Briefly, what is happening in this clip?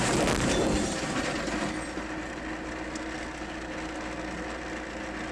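Car crash.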